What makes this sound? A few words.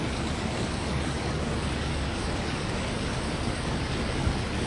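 rain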